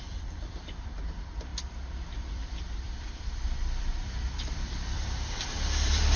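Low steady rumble of a truck's engine heard from inside the cab, swelling louder near the end, with a few faint clicks from eating.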